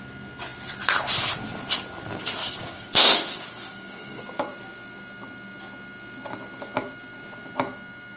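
Small plastic Kinder Surprise Minion toy figure being handled and set down: a scatter of light plastic clicks and taps, with one sharp knock a little over three seconds in and a few lighter taps near the end.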